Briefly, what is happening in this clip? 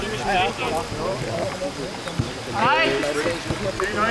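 Footballers' voices calling across the pitch during play.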